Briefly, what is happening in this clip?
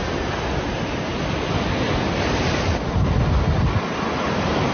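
Surf breaking and washing up the beach in a steady rush.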